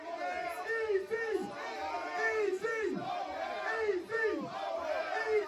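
Club crowd shouting a chant together, the same short shout falling in pitch repeated over and over.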